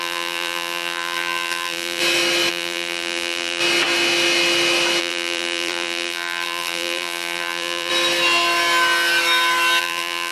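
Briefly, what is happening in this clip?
Warrior jointer running with a steady pitched whine while ash strips are fed across its cutterhead.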